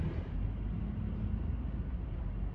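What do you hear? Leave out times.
Cabin noise heard from the upper deck of a moving double-decker bus: a steady low rumble of the diesel engine and road noise, with the engine's hum showing up briefly a couple of times.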